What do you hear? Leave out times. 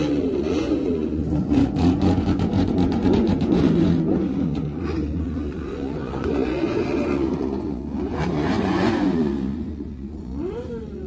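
Several sport motorcycles revving, engine pitch rising and falling in quick throttle blips.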